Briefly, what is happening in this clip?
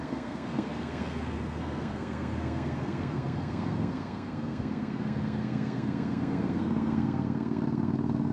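Swiss SBB electric trains rolling through a station: a steady noise of wheels on rails throughout.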